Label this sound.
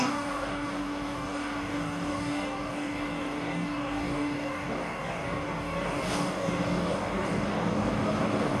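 soft-serve machine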